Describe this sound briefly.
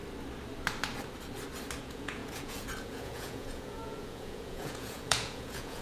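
Rasping, rubbing sounds of kitchen food preparation, with scattered light knocks and clicks.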